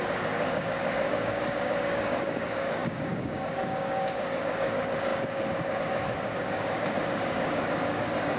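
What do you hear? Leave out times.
Heavy diesel engines of a Scania tipper truck and a Liebherr wheeled excavator running steadily at a loading site.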